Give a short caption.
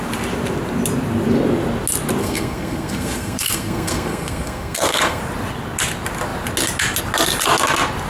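Small clicks, taps and clatter of screws, a screwdriver and plastic switch housings being worked and handled on a wooden bench.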